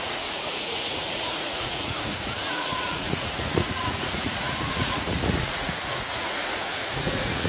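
Steady hiss and rush of a tall waterfall, water falling down a high rock face, with a few faint high chirps in the middle.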